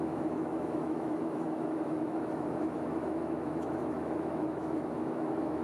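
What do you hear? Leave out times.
Airliner cabin noise in flight: a steady, even rush of jet engines and airflow, with a constant low drone.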